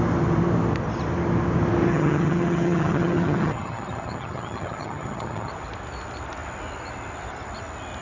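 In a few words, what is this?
birds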